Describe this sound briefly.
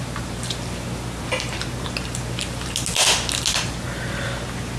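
Cooked snow crab leg shells cracking as they are snapped open by hand.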